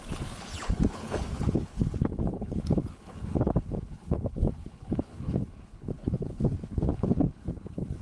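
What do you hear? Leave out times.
Wind buffeting the microphone in irregular gusts, over the low wash of water around a small boat on open sea.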